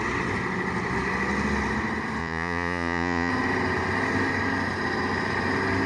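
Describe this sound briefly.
Diesel dump truck engines running.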